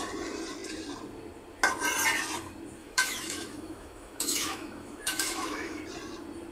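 A metal spatula scrapes and stirs through watery soybean-chunk and potato curry in a metal karahi. There are about five short scraping strokes, a second or so apart.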